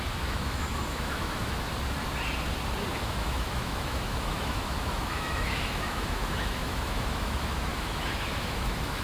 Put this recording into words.
stereofeldaufnahmen im september 07 mittags, project: klang raum garten/ sound in public spaces - in & outdoor nearfield recordings